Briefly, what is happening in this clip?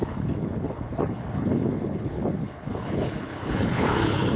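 A motor vehicle running along a road, heard from on board: an uneven low rumble of engine and road noise.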